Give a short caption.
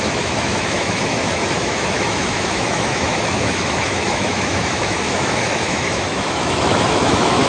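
Shallow mountain creek running over a rocky bed.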